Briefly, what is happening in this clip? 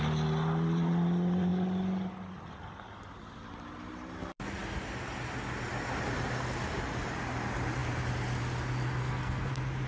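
High-performance car engines accelerating hard and passing by, one after another, with loud exhaust noise rising in pitch.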